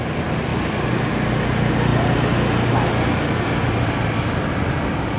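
A road vehicle passing: a low engine hum over tyre and road noise that builds to about the middle and then slowly eases off.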